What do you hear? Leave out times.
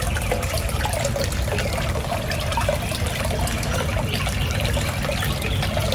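Garden fountain water trickling steadily.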